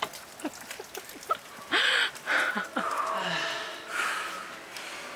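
A few clicks and knocks, then loud breathy gasps with short wordless vocal sounds, about one and a half to two and a half seconds in, from people lying on the floor. A softer breathy hiss follows.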